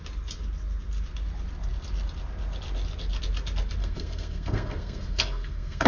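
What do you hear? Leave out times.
A filleting knife cutting and scraping along a large mouth nannygai's backbone on a plastic cutting board, with several sharp knocks of knife or fish on the board. A steady low rumble runs underneath.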